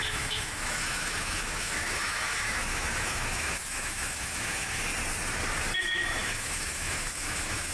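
Steady hiss of a pressurised water jet from a spray-gun nozzle playing into an air conditioner's outdoor condenser unit to wash it out.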